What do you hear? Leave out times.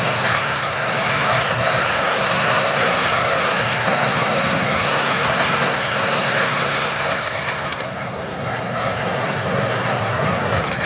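Tractor-mounted AHWI M650 forestry mulcher grinding brush and topsoil into chips, over the steady running of the Fendt tractor's engine.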